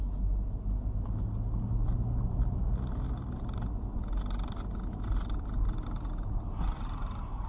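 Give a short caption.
Car engine and road noise: a steady low hum.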